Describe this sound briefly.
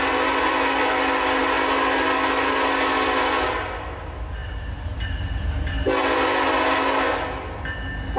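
Air horn of an approaching EMD SD70ACe freight locomotive sounding the grade-crossing signal: two long blasts, one short.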